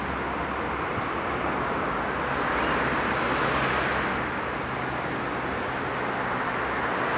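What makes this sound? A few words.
engine noise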